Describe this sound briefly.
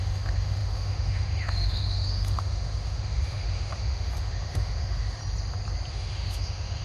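Forest ambience: a steady high insect drone over a constant low rumble.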